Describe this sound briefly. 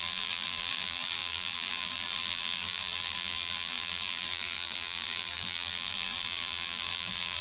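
Water running from a thermostatic bath mixer's spout into a bathtub.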